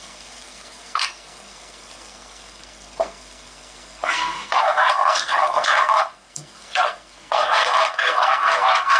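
Chicken shashlik pieces in their red sauce sizzling in a stainless steel frying pan as a large metal spoon stirs them, with a little water just added. After a couple of sharp clicks of the spoon on the pan, the stirring turns into loud bursts of sizzling and scraping from about four seconds in.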